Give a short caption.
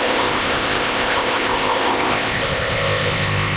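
Subaru Impreza Sport 2.0i's 2.0-litre horizontally opposed (boxer) four-cylinder engine free-revved with the car standing.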